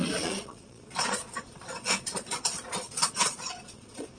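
A utensil scraping and knocking in a mixing bowl as meatloaf mixture is mashed down flat: a soft scrape, then about a second in a quick, irregular run of light clicks and knocks against the bowl.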